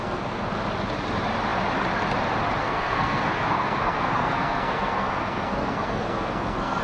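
Steady running noise of a ridable miniature train's cars rolling along the track, growing a little louder midway.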